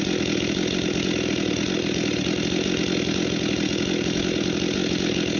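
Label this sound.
chainsaw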